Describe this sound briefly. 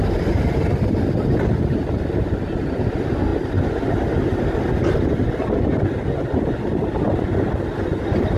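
TEM18DM shunting diesel locomotive hauling passenger coaches slowly past: a steady diesel and wheel rumble.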